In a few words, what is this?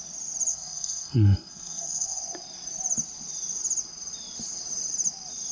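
insects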